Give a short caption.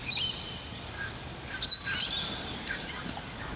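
Wild birds calling from the surrounding bush.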